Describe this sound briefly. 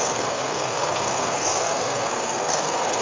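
Jungle ambience: a steady high-pitched insect chorus.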